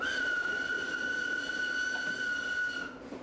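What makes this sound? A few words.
steam whistle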